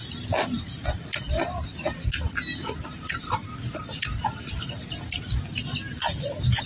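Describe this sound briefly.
Chewing and crunching of raw green mango slices dipped in sauce.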